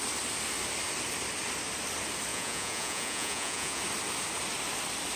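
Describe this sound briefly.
Steady rush of churning whitewater pouring through an artificial concrete-lined rapids channel.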